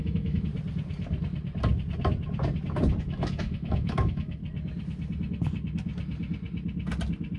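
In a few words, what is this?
car engine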